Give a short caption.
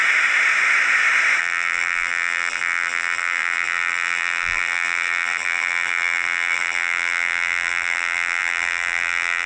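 Steady underwater hiss heard through a GoPro's waterproof housing, mounted on a scallop dredge being towed along the seabed. A few faint low knocks come through now and then.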